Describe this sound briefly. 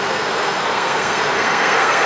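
Twin turboprop engines of a USAF MC-12W (Beechcraft King Air 350ER) taxiing at low power, a steady whine with propeller noise.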